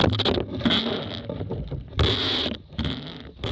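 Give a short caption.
Water splashing and sloshing over the rig of a capsized Laser dinghy, with many sharp knocks and a low rumble of wind buffeting the microphone.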